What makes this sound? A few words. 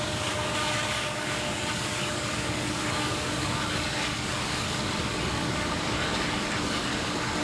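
freight train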